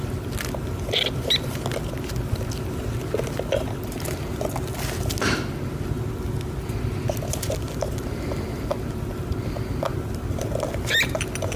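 Pet rats eating chocolate spread from a plastic jar: scattered small clicks and ticks of licking, chewing and claws on the plastic. One louder knock comes about five and a half seconds in, and a quick run of clicks near the end.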